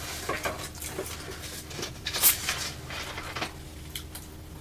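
A plastic bottle of cola twisted open, its cap releasing a short hiss of gas about two seconds in, among small clicks and light tabletop handling sounds.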